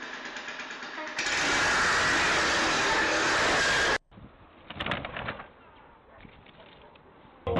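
Small motor scooter engine running, then much louder for about three seconds as the scooter lurches and tips over. It cuts off abruptly, followed by a quieter stretch with a few knocks.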